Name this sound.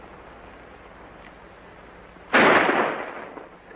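gunshot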